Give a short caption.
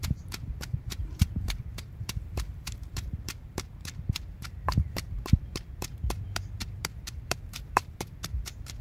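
Wooden pestle pounding chilies in a stone mortar.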